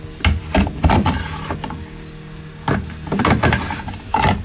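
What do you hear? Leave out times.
Plastic lint filter of a washing machine being pulled out and pushed back into its housing: a series of sharp plastic clicks and knocks over a low steady hum.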